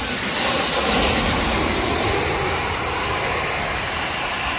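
Twin-engine jet airliner passing low overhead on landing approach, its engine noise loudest about a second in and then slowly fading as it moves away.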